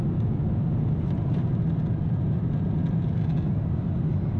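Steady low rumble of a jet airliner's cabin noise in flight.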